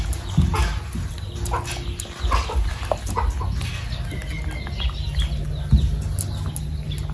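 A pig-tailed macaque grooms a man's hair. Close to the microphone there is soft rustling of the hair, with an irregular scatter of small clicks as it picks and parts the strands.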